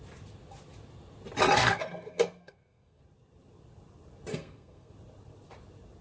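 Metal wok lid clattering against the wok as it is fitted shut over the steaming eggs: a loud clatter about one and a half seconds in, a sharp knock just after, and a smaller clank about four and a half seconds in.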